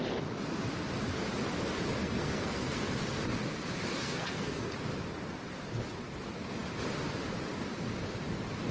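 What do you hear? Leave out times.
Sea waves surging and washing back among rocks, with wind noise on the microphone.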